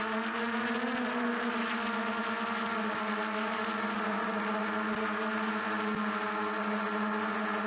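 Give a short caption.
A DJI F550 hexacopter's six electric motors and propellers in flight, giving a loud, steady buzzing hum with small wavers in pitch.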